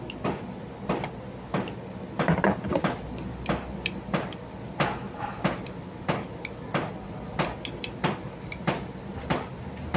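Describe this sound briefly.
Irregular clicks and taps of a thin tool and fingers working at the plastic cap of a bottle.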